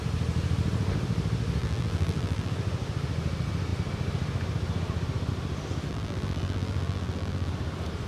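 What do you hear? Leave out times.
A steady low rumble with no speech.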